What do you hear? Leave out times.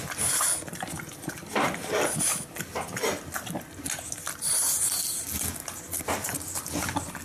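French Bulldog biting and chewing a hand-held napa cabbage leaf, with irregular crunches throughout.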